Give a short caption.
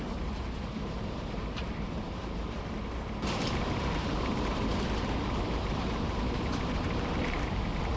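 Steady mechanical rumble of a scallop-fishing boat's engine and deck machinery.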